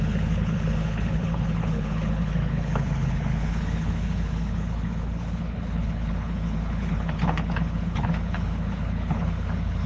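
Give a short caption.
Yanmar ViO80 excavator's diesel engine running steadily while the machine grades soil with its bucket.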